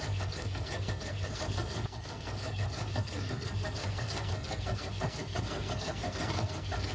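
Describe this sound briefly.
Wooden logs scraping and rubbing as they are pushed into the firebox of a wood-fired burner, over the steady running hum of a homemade alpha Stirling engine generator.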